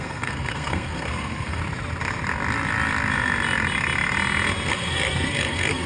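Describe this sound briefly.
Several motorcycle engines idling and pulling away slowly, with a steady low rumble and crowd voices mixed in.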